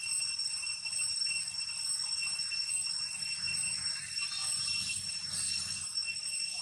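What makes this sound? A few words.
insects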